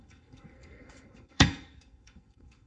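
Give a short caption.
Kitchen prep sounds: a run of clinks, clicks and knocks from glassware and utensils, with bursts of quick ticking.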